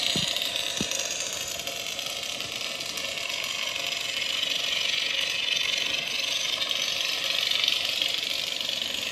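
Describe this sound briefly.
ProffieOS lightsaber sound from the saber board's speaker.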